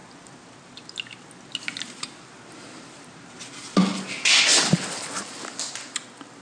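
A few faint clicks, then a sharp knock about three and a half seconds in followed by about a second of rustling and scraping: handling noise as the bottle is put down and the camera is moved.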